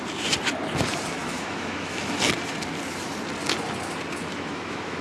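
Sheets of printed paper being handled and turned, giving a few short crinkles and rustles over a steady room hiss.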